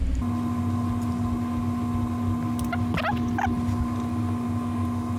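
Small metal hardware (bolts and T-nuts) handled against a plate: a couple of short clinks a little past halfway. Under them is a steady electrical hum that sets in just under half a second in.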